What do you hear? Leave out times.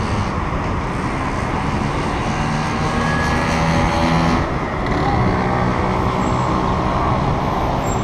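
City road traffic heard from a moving bicycle: a steady rush of road noise. Motor vehicles pass in the lanes alongside.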